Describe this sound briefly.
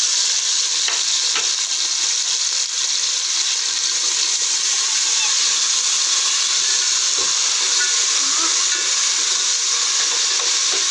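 Onions, whole spices and freshly added ginger-garlic paste frying in hot oil in an aluminium pot: a loud, steady sizzle, with a few faint clinks of a spoon stirring.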